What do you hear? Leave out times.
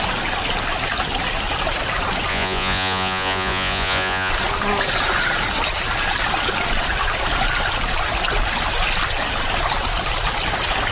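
Steady trickling, rushing water sound like a flowing stream.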